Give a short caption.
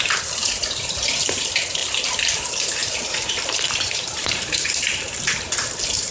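Heavy thunderstorm rain falling and splashing, with many sharp taps of nearby drops.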